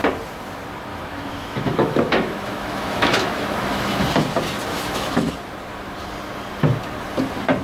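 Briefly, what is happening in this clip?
Varnished wooden floorboards being handled and laid into a boat hull: a dozen or so irregular wooden knocks and clunks as board meets board and frame, some in quick pairs.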